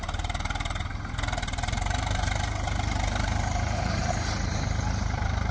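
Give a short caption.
Swaraj 744 XT tractor's three-cylinder diesel engine working hard, pulling a heavily loaded trailer so that the front wheels lift off the road.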